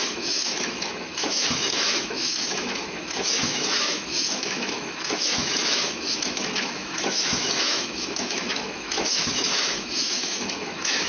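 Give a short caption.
Heidelberg Tiegel (windmill) platen press running as a hot-foil stamper: a mechanical clatter with a hiss on each cycle.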